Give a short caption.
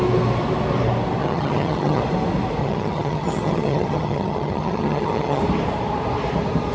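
Taiwan Railway EMU500 electric multiple unit departing the station, its cars running past at close range with a loud, steady rumble of motors and wheels on the rails.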